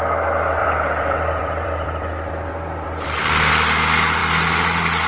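Caterpillar crawler tractor's diesel engine running under load as it pushes dirt: a steady low drone that turns louder and harsher about three seconds in.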